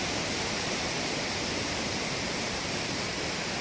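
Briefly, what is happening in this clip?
Barron River in full flood.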